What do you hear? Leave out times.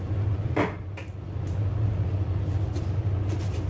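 Heavy cleaver chopping raw bone-in chicken on a thick wooden chopping board.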